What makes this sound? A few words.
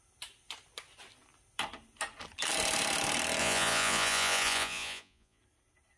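impact wrench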